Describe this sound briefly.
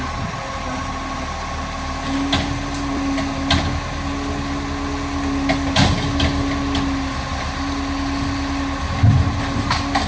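Side-loading garbage truck collecting wheelie bins: its diesel engine idles and revs, with several sharp knocks and clanks from the bin arm.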